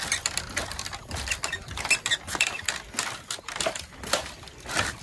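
Irregular light clicks and knocks, typical of footsteps and shifting weight on a bamboo walkway's planks.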